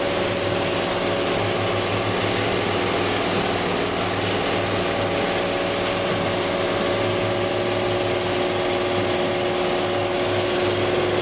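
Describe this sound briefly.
Multi-needle rotary hook quilting machine running at speed: a steady, rapid mechanical chatter from its needles and hooks, with a few steady tones running through it.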